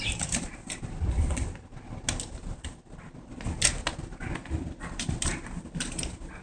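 A kitten scuffling with a sock on carpet: irregular scratching and rustling of claws and paws, with a few soft thumps, the sharpest about three and a half seconds in.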